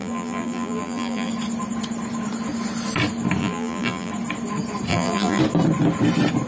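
Kitchen knife peeling a cucumber by hand: a sharp click about three seconds in, then a quick run of small knocks and scrapes a couple of seconds later, over a steady faint hum.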